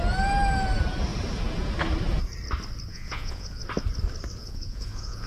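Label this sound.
cicadas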